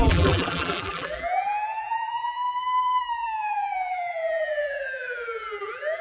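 A loud burst of crashing noise lasting about a second, then a single siren wailing slowly: it rises for about two seconds, falls for about three, and starts to rise again near the end.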